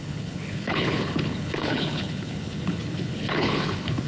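Tennis ball struck by racquets during a rally: a serve and the returns that follow, three sharp hits spaced about a second or more apart, the last the loudest, over a low steady stadium background.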